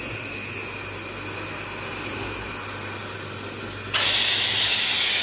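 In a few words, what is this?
air gauge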